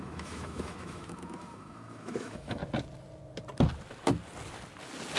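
A low steady hum, then two sharp knocks about half a second apart near the middle, followed by a rising rustle near the end.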